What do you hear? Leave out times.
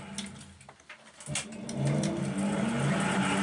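A few clicks and knocks of the log blank being handled in the wood lathe's chuck.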